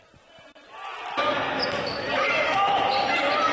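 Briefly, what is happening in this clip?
Basketball game in a gym: a ball bouncing on a hardwood court.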